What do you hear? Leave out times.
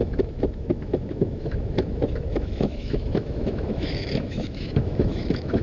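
Longboard wheels rolling on a paved path: a steady low rumble broken by many small clicks and knocks.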